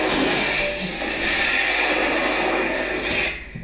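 Water spraying from a handheld shower head into a bathtub as the tub is filled, a loud steady hiss that cuts off about three and a half seconds in.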